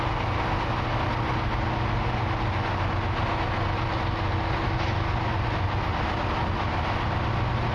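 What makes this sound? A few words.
diesel locomotive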